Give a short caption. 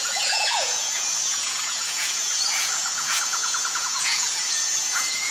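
Outdoor ambience: an insect chirping in a steady pulsing rhythm, with birds calling and trilling now and then.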